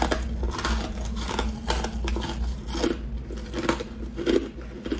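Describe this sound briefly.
A person biting into and chewing chunks of hard crushed ice close to the microphone: a fast, irregular run of crisp crunches, over a steady low hum.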